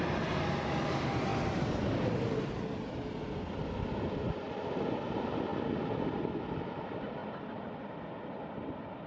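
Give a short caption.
Twin-engine wide-body jet airliner on final approach passing low overhead.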